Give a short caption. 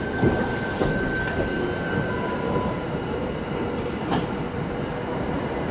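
New Jersey Transit Comet passenger coaches rolling past, wheels rumbling and clicking over the rail joints.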